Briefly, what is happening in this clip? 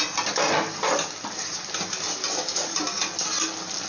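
Batter-coated bread shallow-frying in oil in a steel kadai over a low flame: a steady sizzle full of small crackling pops.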